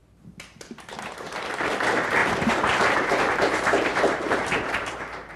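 Audience applauding: a few scattered claps about half a second in build into full applause, which then fades out near the end.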